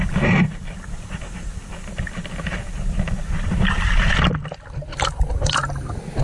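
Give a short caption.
Muffled water gurgling and sloshing around a submerged camera, with scattered knocks and bumps.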